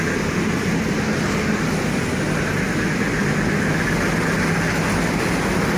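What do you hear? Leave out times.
Steady road traffic noise.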